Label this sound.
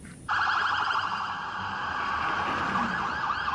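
siren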